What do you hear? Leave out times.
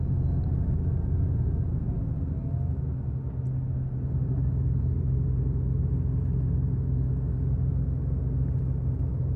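Coach bus engine heard inside the passenger cabin.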